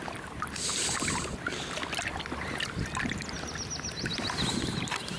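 A person wading through shallow floodwater in a wading suit, the water sloshing and swishing around the legs with each step. A bird chirps a quick run of short high notes about three and a half seconds in.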